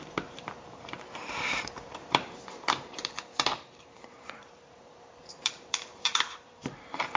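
Sharp little metal clicks and a brief scrape as a screwdriver works at the C-clip on the back of a Sargent brass lock cylinder's plug, prying it off. The clicks come irregularly, in a cluster around the middle and again near the end.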